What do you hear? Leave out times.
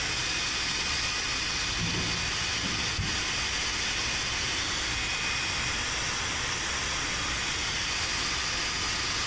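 An edge sealing machine for PP bubble guard sheet running with a steady hiss as a sheet feeds through its rollers.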